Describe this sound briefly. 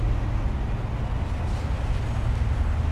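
Steady low rumble of nearby road traffic, trucks and cars passing.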